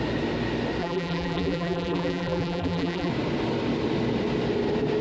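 AirTrain JFK car running along its elevated guideway, heard from inside the car: a steady rolling rumble with a faint high whine. Near the end a lower hum swells louder.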